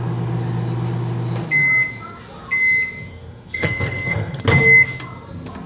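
Hamilton Beach microwave oven humming as it runs, shutting off under two seconds in, then beeping four times about a second apart to signal the end of the cycle. Sharp clunks come with the last two beeps as the door is opened.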